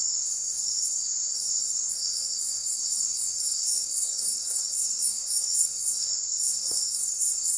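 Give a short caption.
Dense night chorus of insects: a steady, high, shrill buzzing trill.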